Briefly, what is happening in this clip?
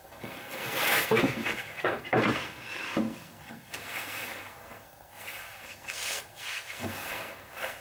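Plywood boards sliding and scraping over one another and over the table saw top as they are laid in place, with a few light knocks of board on board.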